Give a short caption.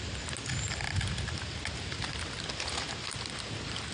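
Parakeets moving about on dry leaves and bark at a tree-hollow nest.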